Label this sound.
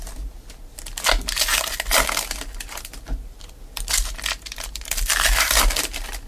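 card wrapper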